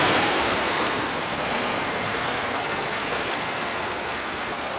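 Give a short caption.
Ocean surf.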